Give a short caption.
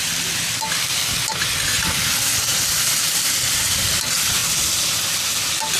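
Shanghai noodles, cabbage and chicken sizzling in a hot wok as they are stir-fried with a metal ladle and spatula, with a few sharp clinks of the utensils against the wok.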